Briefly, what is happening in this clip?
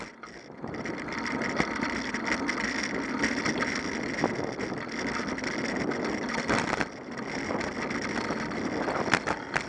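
Bicycle rolling along a park path, its tyres crunching over gravel, with a steady rumble and frequent rattling clicks.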